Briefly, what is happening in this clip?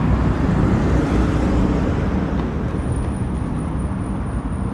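Road traffic.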